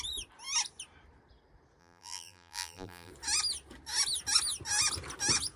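Dog giving quick runs of high-pitched whining yelps, each rising then falling in pitch, during rough play-fighting. A few come first, then a pause of about a second, then a denser run.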